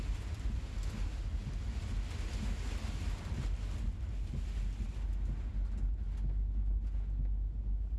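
Heavy rain and wind battering a semi truck's cab and windshield at highway speed, over the steady low rumble of the truck on the road. The hiss of the rain eases off about five seconds in.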